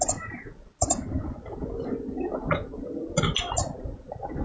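A handful of faint, irregular short clicks over low background noise.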